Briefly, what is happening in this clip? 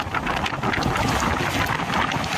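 Passenger train running at speed, with wind rushing over the microphone and a steady rattle of rail noise.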